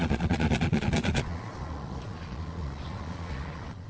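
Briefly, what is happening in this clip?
Hand-scraping old material off a high-heeled shoe's heel.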